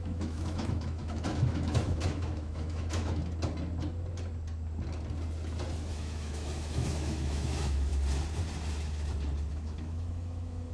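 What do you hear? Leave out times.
Hydraulic excavator's engine running steadily under a wavering whine, as its bucket tears into a timber house with a corrugated metal roof.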